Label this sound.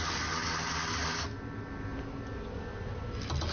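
power ratchet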